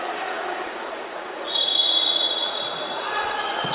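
Indoor futsal arena ambience: crowd murmur from the stands with ball and play sounds on the court. About two seconds in, a high steady whistle sounds for just over a second.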